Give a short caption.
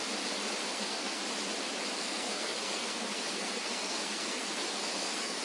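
Small waterfall cascading over rocks into a river pool: a steady, even rush of water.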